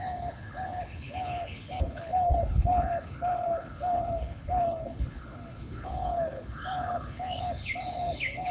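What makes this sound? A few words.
bird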